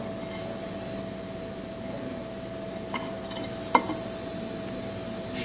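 Ceramic plate lightly clicking against the table twice as it is handled, over a steady faint hum in the room.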